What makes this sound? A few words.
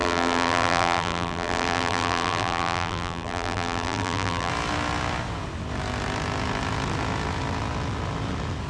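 motorcycle engine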